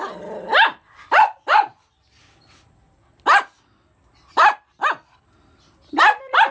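Small white long-haired dog barking: about nine short, high-pitched barks in irregular bunches of two or three, a jealous dog demanding attention while another dog is held.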